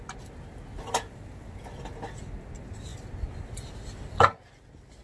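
Small pieces of wood being handled and packed into a folding metal hobo stove: scattered clicks and knocks, with one sharp knock about four seconds in.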